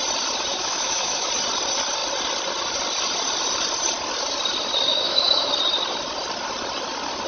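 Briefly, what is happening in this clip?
Stick (shielded metal arc) welding on a steel chain roller: the electrode arc crackles steadily, with a thin high tone running through it.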